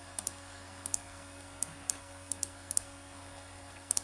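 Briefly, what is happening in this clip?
Scattered light clicks of a computer mouse and keyboard, about a dozen, often in quick pairs, over a steady low hum.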